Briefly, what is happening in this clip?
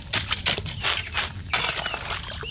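Narrow trenching shovel scraping and jabbing at wet dirt and small stones in the bottom of a drainage trench. There are irregular sharp scrapes and clicks throughout.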